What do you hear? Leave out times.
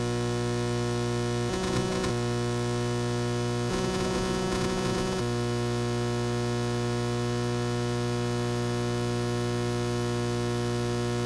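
Steady electrical mains hum: a loud, unchanging low buzz with a stack of higher steady tones above it.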